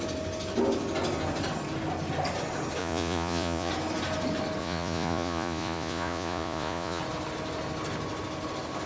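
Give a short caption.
Model 760 plastic film shredder running under load, shredding plastic film: a loud, steady mechanical noise with a low hum and a constant rattle of small clicks.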